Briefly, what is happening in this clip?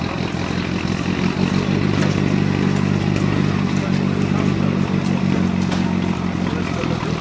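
A car engine idling steadily.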